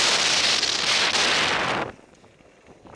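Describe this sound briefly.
Wind buffeting a Contour HD action camera's microphone during a fast downhill ski run, with the skis hissing over packed snow.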